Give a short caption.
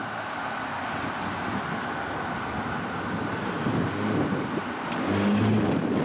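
City street traffic: cars and trucks passing with engine and tyre noise.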